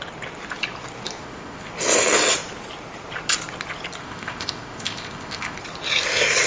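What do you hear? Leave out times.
Close-miked eating sounds.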